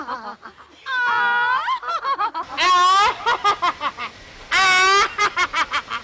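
Hollering through cupped hands: four long, drawn-out calls, each followed by a quick run of short laughing "ha" bursts.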